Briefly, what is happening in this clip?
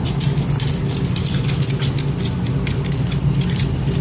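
Irregular light clicks and crunches from a pug chewing a small treat and walking on a hardwood floor, its claws ticking on the boards, over a steady low hum.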